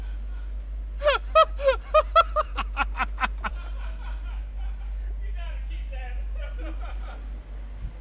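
A man laughing in a run of quick, loud bursts, then further laughing and talk, over a steady low hum.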